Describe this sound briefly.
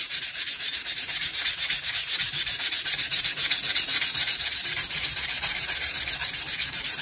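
Sandpaper rubbed by hand in quick back-and-forth strokes over the rusty steel face of a small anvil, a steady scratchy hiss that lifts the rust.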